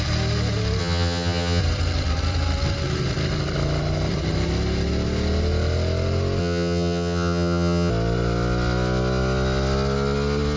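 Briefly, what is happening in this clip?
Ducati Panigale 899's V-twin engine pulling hard through the gears.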